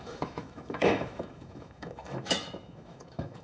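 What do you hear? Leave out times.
Screwdrivers prying at a plastic parking brake cable clip, working it out of the car's underbody: scattered tool clicks and scrapes.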